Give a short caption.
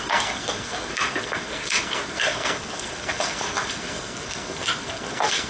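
Eating nachos from a plastic bowl.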